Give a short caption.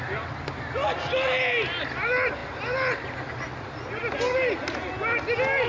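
Players and spectators shouting and calling across an Australian rules football ground.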